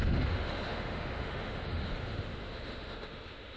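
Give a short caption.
Bajaj Pulsar NS200 motorcycle riding at low speed, with its engine and road and wind rumble on the camera microphone.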